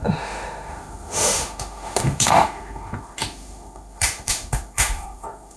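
Small makeup items being handled: soft rustling, then sharp clicks, the loudest about two and a half seconds in, and four quick clicks in a row about four seconds in.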